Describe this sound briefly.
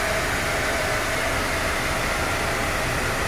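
A Subaru Impreza's turbocharged flat-four on a rolling-road dyno during the coast-down after a full-power run: a loud, steady rush of engine, tyres and rollers, with a tone that slowly falls as the rollers slow.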